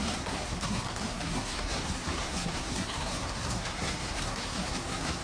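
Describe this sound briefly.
A group of people running barefoot laps on padded gym mats: many overlapping footfalls and soft thuds over a low rumble.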